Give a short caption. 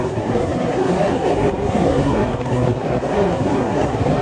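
Passenger train running along the track.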